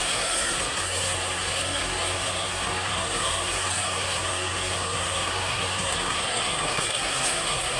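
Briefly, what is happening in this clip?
Belarus 510 tractor's diesel engine working hard as it pulls a heavily loaded sugarcane trolley.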